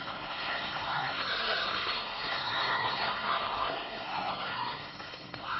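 Sounds of an indoor handball game: shoes squeaking on the court floor as players run, with players calling out.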